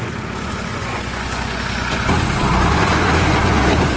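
Nissan Patrol ute's diesel engine running low and steady, then pulling harder and louder from about halfway through as the truck crawls up over boulders.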